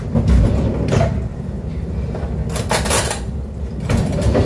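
A few knocks and clatters of kitchen things being handled, like a cupboard or dishes, the loudest about three seconds in.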